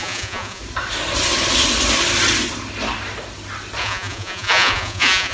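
Kitchen tap running into a sink for about two seconds, starting about a second in. A few seconds later come two short knocks.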